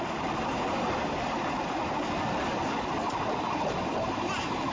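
Diaz Express tourist train running along the track, heard from aboard the moving carriage: a loud, steady noise of wheels rolling on the rails.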